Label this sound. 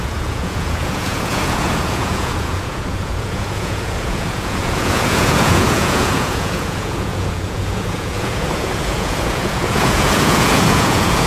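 sea waves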